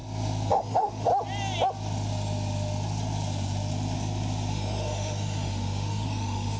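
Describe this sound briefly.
Skid-steer loader engine running steadily.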